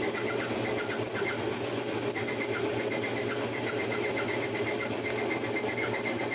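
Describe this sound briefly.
Frigidaire 1-18 top-loading washer spinning with its spray rinse running, a steady whirring drone.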